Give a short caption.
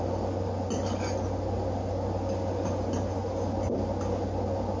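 A fork stirring a dry crumble mix of flour, brown sugar and chopped hazelnuts in a bowl, with scattered light clinks of the fork against the bowl over a steady low hum.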